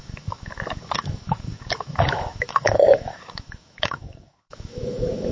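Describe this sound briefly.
Water sloshing and gurgling around a spearfisher's camera at and just below the surface, with scattered small clicks and knocks.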